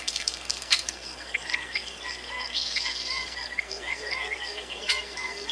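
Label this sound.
birds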